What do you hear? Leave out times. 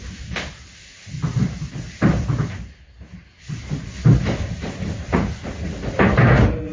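A handheld duster wiping a whiteboard clean.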